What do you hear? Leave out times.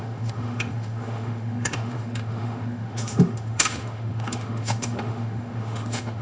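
Irregular clinks and knocks of a ladle in a pot, a plastic canning funnel and glass canning jars as hot salsa is ladled into jars and the jars are set into a water bath canner, over a steady low hum.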